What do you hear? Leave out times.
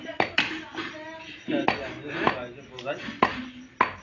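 Large cleaver-style knives chopping beef on wooden stump blocks.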